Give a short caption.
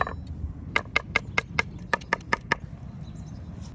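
Chef's knife chopping on a wooden cutting board, cutting a lemon and mincing garlic: a few separate cuts.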